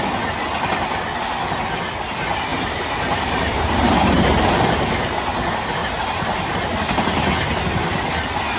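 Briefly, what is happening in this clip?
LHB express passenger coaches rushing past at high speed: a steady rush of wheels on rail and air.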